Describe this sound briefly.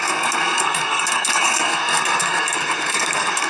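A fireworks market's stock going off in a chain explosion: a dense, continuous crackle of fireworks bursting.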